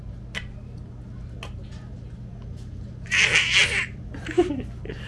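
A baby babbling and laughing, with a loud breathy laugh about three seconds in and short babbles after it. A steady low hum runs underneath.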